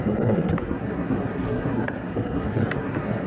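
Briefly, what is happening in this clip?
Wind buffeting the microphone, a rough low rumble, with a few faint sharp ticks scattered through it.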